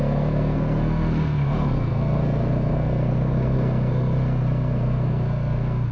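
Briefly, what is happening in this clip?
Motorcycle engine running steadily under way.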